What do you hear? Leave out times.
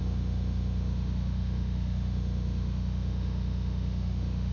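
2001 Toyota Tacoma engine idling steadily, heard up close from beneath the truck, running on a freshly replaced fuel filter while the fuel line connections are checked for leaks.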